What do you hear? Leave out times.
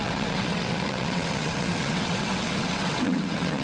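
Mecalac 12MSX wheeled excavator's diesel engine running steadily while its hydraulics swing the boom and clamshell bucket.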